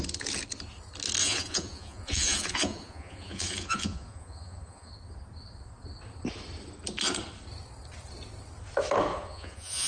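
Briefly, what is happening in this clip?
Clicks and clinks of small hardware being handled.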